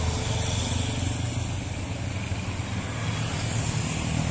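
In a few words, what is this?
truck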